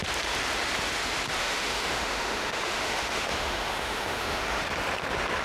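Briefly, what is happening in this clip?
Steady rain falling through forest trees, with scattered sharper taps.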